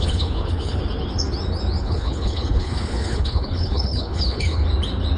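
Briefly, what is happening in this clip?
Splendid parakeets twittering.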